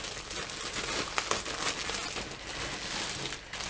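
Thin plastic bag crinkling and rustling in irregular crackles as a bagged plastic model-kit sprue is picked up and handled.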